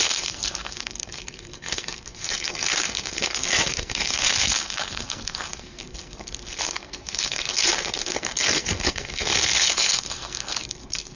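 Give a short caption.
Foil trading-card pack wrappers being torn open and crinkled by hand, in irregular bursts of crackling with short quieter gaps between.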